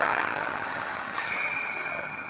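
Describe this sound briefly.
Hockey puck and stick impacts ringing through an ice rink.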